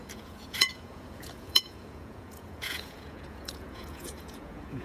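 Cutlery clinking against dishes and glass at a meal: a few sharp, ringing clinks in the first three seconds, the loudest a little under two seconds in.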